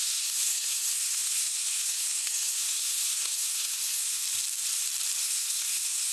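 A 200-gram beef burger patty sizzling steadily in a hot grill pan, a constant dense hiss with faint small crackles.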